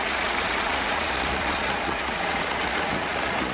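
Heavy truck's diesel engine running steadily, a constant low rumble.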